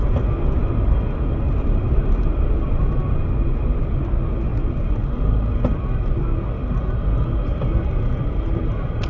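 Steady low rumble of tyres and engine heard inside the cabin of a moving car. A few sharp clicks come near the end.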